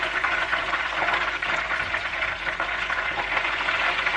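Hot oil sizzling and crackling steadily around chicken wings deep-frying in a frying pan, during the first of two fries that drives the moisture out of the chicken.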